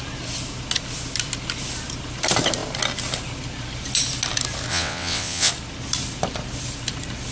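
Metal poles of a collapsible camp chair frame clicking and clattering as they are pulled from the bag and unfolded: scattered sharp clicks, with a short burst of clattering about two seconds in.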